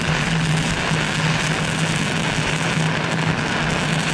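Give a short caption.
Shielded metal arc (stick) welding with a 3.2 mm E6010 electrode at about 75 amps, the arc crackling and sputtering steadily as it runs a root pass in a mild steel plate groove.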